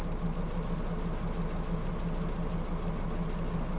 Tallinn, Baltijaam Tallinn-Tartu train engine - Tallinn, Baltijaam Tallinn-Tartu train engine (recorded w/ kessu karu)
hidden sounds, rattling of an access plate to the engine of a Tallinn-Tartu train at Tallinn's main train station.